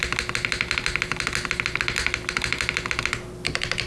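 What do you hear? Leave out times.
Fast typing on a Cycle 8 custom mechanical keyboard built with HMX Ice Cendol switches and GMK Lime keycaps on a polycarbonate plate, no foams, in a split O-ring mount. Rapid runs of keystrokes with brief pauses between them.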